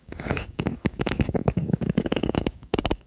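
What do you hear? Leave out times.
Rustling, scraping handling noise from something rubbing against a phone's microphone while it is carried.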